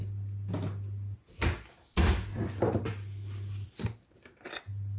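Several sharp knocks and taps of kitchen utensils and containers on a countertop, the loudest about two seconds in, over a low steady hum.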